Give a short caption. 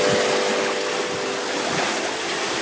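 Wind harp strings sounding in the wind off the water: several steady overlapping tones that slowly fade.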